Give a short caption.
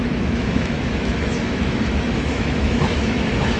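Indian Railways LHB passenger coaches rolling past at steady speed, a continuous rumble and rush of wheels on the rails.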